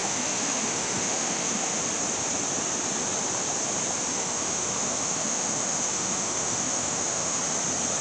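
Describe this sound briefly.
Small forest stream rushing and splashing down a rocky cascade in a steady flow. A continuous high trill of crickets rides over the water throughout.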